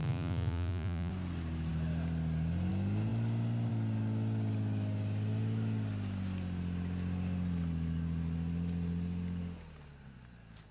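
Toyota Tacoma pickup engine revving up and down under load as the truck climbs a slick, muddy hill, its pitch rising and falling several times. The engine sound drops away suddenly about nine and a half seconds in.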